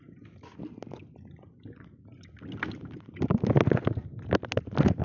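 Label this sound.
water splashing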